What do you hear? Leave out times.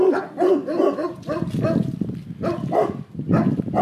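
Large dog barking over and over: guarding barks from a mother dog protecting her puppies.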